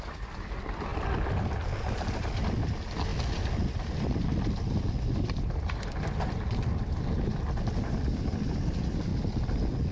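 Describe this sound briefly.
Mountain bike riding at speed on a dirt forest trail: steady wind buffeting the camera microphone, over the rumble of knobby tyres on dirt and frequent short knocks and rattles from the bike hitting bumps.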